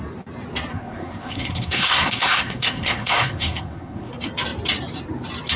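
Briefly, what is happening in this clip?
Trampoline springs and frame clinking and creaking in several short bursts of light metallic jingling as a person shifts, stands and climbs about on the mat.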